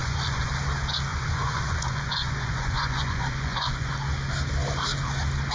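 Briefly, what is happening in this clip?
Muscovy ducks squabbling while feeding: scattered short sharp clicks.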